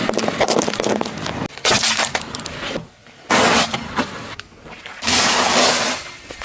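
Car tyre rolling slowly over small coloured eggs, crushing them with crackling and sharp cracks. Then, about one and a half seconds in, the tyre crushes crunchy sandwich biscuits in three loud crunching bursts.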